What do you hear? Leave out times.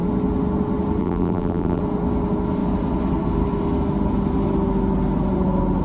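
A 2004 Neoplan electric trolleybus in motion, heard from inside: the whine of its electric drive over a steady road rumble.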